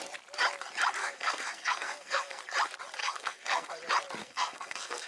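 Metal ladle stirring and scraping vegetables against the side of a steel karahi, a quick run of scrapes a little over two a second.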